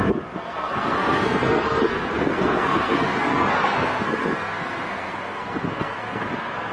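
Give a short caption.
Road traffic passing: cars driving by on the road.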